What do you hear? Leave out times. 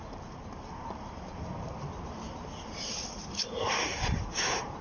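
A man breathing hard, an hour into non-stop burpees with press-ups. Scattered thuds and scuffs come from his body dropping to the ground and jumping up.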